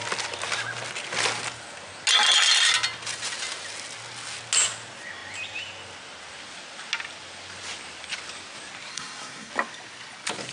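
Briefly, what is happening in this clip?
Wood and branches being broken and handled.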